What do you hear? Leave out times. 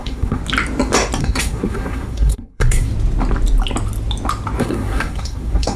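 Close-miked, ASMR-style wet squelching and sucking of soft honey jelly being squeezed from a plastic bear-shaped bottle into the mouth and eaten, full of many sharp, irregular wet clicks.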